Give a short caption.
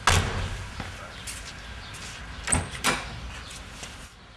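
Scattered knocks and thumps.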